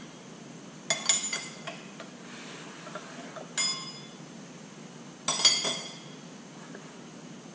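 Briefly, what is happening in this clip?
Metal tools and engine parts clinking against each other in a few sharp, ringing clinks.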